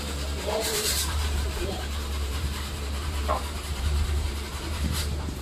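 Steady low hum with faint, indistinct voices, a brief hiss about half a second in and a few light clicks near the end.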